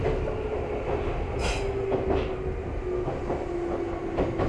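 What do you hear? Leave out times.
Electric train heard from inside the driver's cab: motor whine and wheels running on the rails, with occasional sharp clacks.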